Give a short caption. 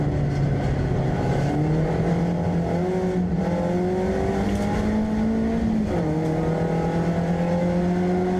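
BMW Compact race car's engine heard from inside the stripped cabin, running hard under load. Its pitch climbs slowly.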